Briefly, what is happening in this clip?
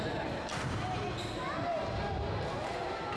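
Badminton play on a wooden court in a large, echoing sports hall: sharp racquet strikes on the shuttlecock at uneven gaps.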